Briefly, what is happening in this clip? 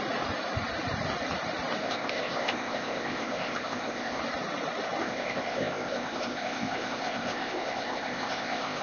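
Muddy floodwater rushing steadily over flooded ground, one continuous sound of moving water.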